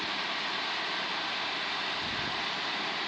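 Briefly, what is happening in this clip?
CF-340 rollover car wash machine running over a car, its brushes turning: a steady, loud rushing noise.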